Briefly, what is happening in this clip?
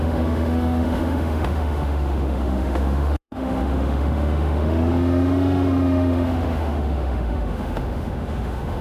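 Cabin sound of a Volkswagen Baja Bug driving on a dirt track: its air-cooled flat-four engine runs with a heavy low rumble, its pitch rising and falling as the throttle changes.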